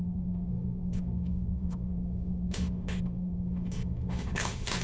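A person chewing a bite of soft-baked cookie, with faint scattered mouth clicks over a low steady hum, then a short run of louder rustling near the end.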